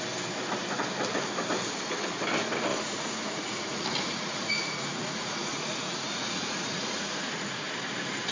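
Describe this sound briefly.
Heavy diesel machinery, a tracked excavator and dump trucks, running steadily, with several short bursts of clanking and knocking as the excavator's steel bucket works rocky soil.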